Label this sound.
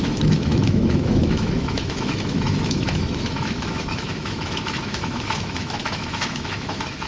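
thunderstorm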